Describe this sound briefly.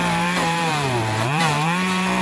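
Stihl top-handle chainsaw.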